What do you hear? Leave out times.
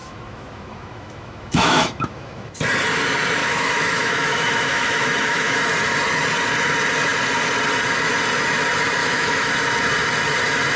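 Handheld gas torch.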